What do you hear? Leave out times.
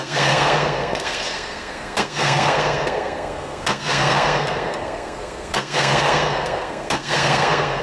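Handgun shots at an engine-block target.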